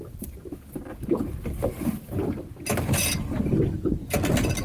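Water lapping against the hull of a small open fishing boat, with scattered knocks and rattles of gear in the bottom of the boat. A louder rush of noise comes about three seconds in.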